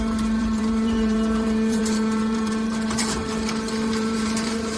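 Hydraulic scrap metal baler running, its power unit giving a steady hum with a held pitch while the ram pushes a compressed bale of scrap metal out of the chamber. A deeper rumble drops away a little under half a second in.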